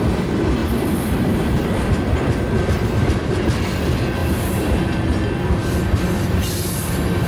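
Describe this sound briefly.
Freight train tank cars rolling past close by at steady speed: continuous rumble and rattle of steel wheels on rail, with clickety-clack from the trucks and a thin steady squeal above it.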